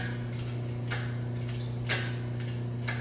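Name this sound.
machine hum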